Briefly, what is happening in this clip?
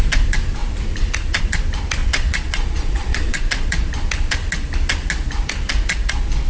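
Electromechanical relays clicking as they switch the lamps of the Blinkenlights light installation on and off.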